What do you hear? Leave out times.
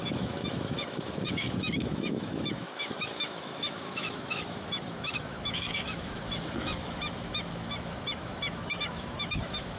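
Black-winged stilts calling over a cormorant colony.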